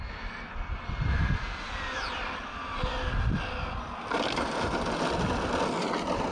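A car passing on the road: a low rumble with a faint whine that falls in pitch as it goes by. From about three and a half seconds in, a rougher rushing noise takes over.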